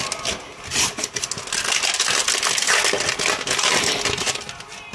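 Foil Yu-Gi-Oh booster pack wrapper crinkling and tearing as it is opened, in a run of crackles loudest about three and four seconds in.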